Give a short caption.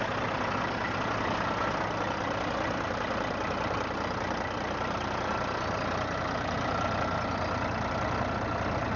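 2005 Peterbilt 379's heavy-duty diesel engine idling steadily.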